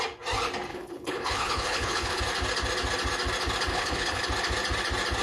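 Electric starter cranking the 2007 Redcat's 90cc air-cooled ATV engine. After two short tries it cranks steadily from about a second in, with an even chugging of about six strokes a second, and the engine does not catch.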